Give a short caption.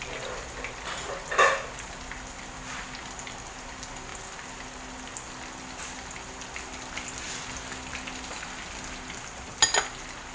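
Breaded fish fillet frying in hot cooking oil in a pan: a steady sizzle with crackling, and a few sharper clicks.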